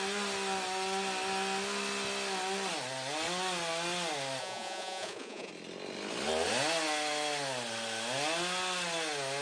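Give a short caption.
Chainsaw mounted in an Alaskan chainsaw mill, ripping a slab off a mulberry log at full throttle.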